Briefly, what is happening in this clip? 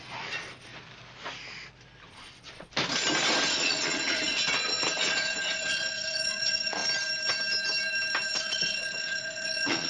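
Scattered clicks and knocks.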